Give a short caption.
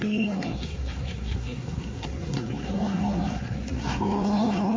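Cats growling low and wavering, in repeated short bouts, while eating raw fish, with faint wet chewing clicks.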